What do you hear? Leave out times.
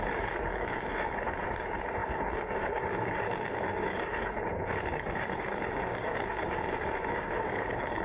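Steady mechanical running noise of a 16 mm scale garden-railway model diesel locomotive and its wagon, heard up close: the motor and gearing whirring and the wheels running on the track.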